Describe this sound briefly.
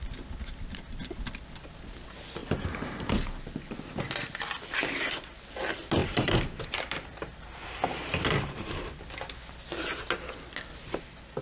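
Screwdriver loosening the terminal screws of a Square D NEMA size 00 motor starter while the wires are taken off: scattered small clicks and scrapes of metal and plastic, with a few louder handling knocks.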